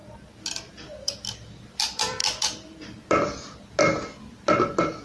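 Metal hand-mixer beaters being taken off and knocked against the rim of a stainless steel bowl of batter: sharp metallic taps with a brief ring, coming in small clusters from about two seconds in.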